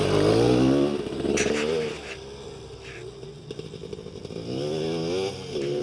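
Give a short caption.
Enduro dirt bike engine revving up and easing off over and over as the bike is ridden around, its pitch rising and falling in long swells.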